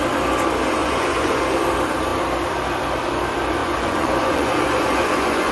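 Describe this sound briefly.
Carpet extraction machine running steadily, its vacuum motor making a loud hiss over a low hum.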